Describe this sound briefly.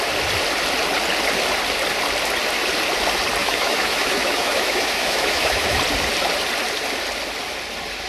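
Small shallow brook flowing, its water rushing and babbling steadily over the stream bed.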